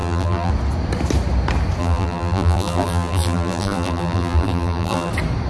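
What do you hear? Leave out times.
Tennis ball on racket strings and on an outdoor hard court: a few light bounces or taps.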